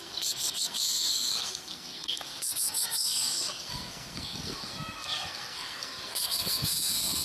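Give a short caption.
Birds chirping and calling in the open air.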